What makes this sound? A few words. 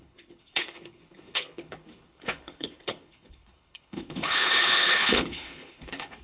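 electric screwdriver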